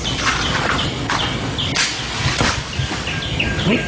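A few sharp cracks and knocks among palm fronds as a coconut-picking monkey works coconuts loose at the top of a coconut palm, with a duller thud near the end. A bird calls in quick, high, repeated chirps, about four a second, early on and again toward the end.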